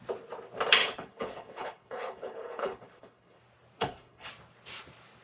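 Knocks, scrapes and clatter of a small aluminum angle bracket being handled and set into place against a wooden drawer assembly inside a cabinet. A busy run of them fills the first half, then comes a single sharp click about three and a half seconds in and two softer knocks.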